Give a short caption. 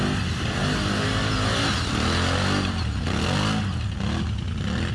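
Off-road vehicle engine running and revving.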